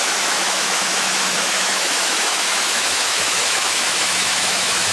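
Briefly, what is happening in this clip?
Waterfall water splashing down onto rocks: a steady, even rushing hiss.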